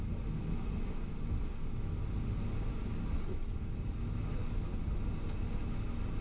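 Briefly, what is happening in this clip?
Running noise of a ČD class 840 RegioSpider diesel railcar heard at its bogie: a steady low rumble of wheels on rail.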